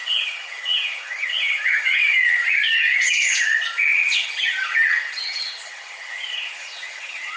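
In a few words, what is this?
birds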